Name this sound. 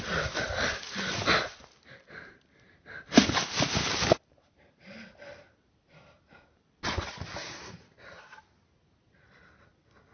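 plastic bag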